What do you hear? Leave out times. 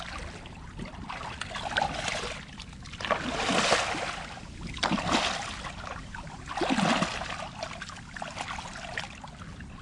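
Hands splashing and churning shallow seawater while digging by hand into the wet sand and mud of a mantis shrimp burrow.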